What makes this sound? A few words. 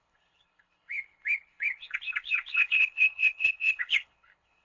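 bird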